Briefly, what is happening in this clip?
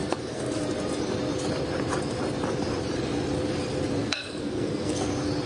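Wooden spatula stirring flour into batter in a glass mixing bowl.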